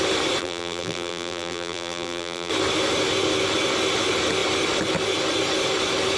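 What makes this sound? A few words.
hand mixer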